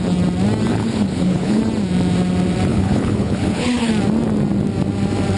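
DJI Phantom 2 quadcopter's electric motors and propellers buzzing steadily in flight, heard up close from the camera on the drone. The pitch wavers up and down slightly as the motors adjust, with a brief rise about three and a half seconds in.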